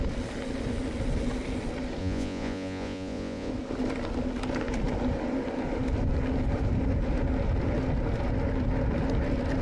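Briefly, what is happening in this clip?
Mountain bike riding at a steady speed over a hard-packed dirt road: tyre and road noise with a steady hum, and wind rumbling on the microphone.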